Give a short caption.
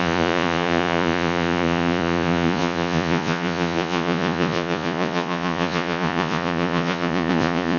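Steam locomotive moving off across the yard over a steady hiss.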